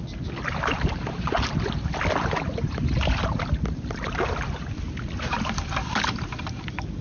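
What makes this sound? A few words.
wading and rustling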